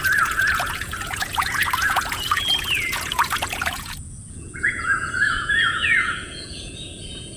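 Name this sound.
pouring water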